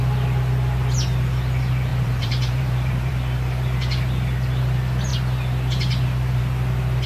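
A steady low hum with faint, brief high bird chirps scattered through it, one every second or so, a couple of them falling in pitch.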